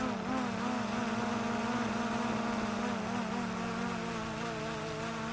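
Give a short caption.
Xiaomi quadcopter drone's propellers buzzing steadily, the pitch wavering slightly as it hovers and drifts.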